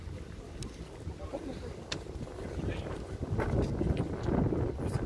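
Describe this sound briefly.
Street ambience with wind rumbling on the microphone and a few short clicks.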